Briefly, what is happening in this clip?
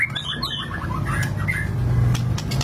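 White-rumped shama (murai batu) singing a long run of rapid, varied phrases.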